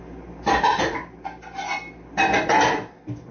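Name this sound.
pots and pans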